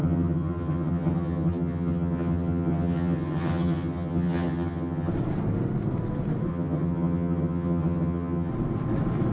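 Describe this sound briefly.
Running sound heard aboard a Mitsubishi Fuso PA-MK25FJ route bus: the diesel engine drones steadily as the bus drives.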